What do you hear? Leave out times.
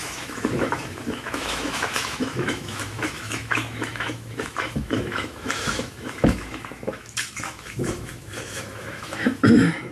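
Close-up wet eating sounds: chewing, lip-smacking and finger-licking of saucy seafood boil, a run of irregular short clicks and squelches.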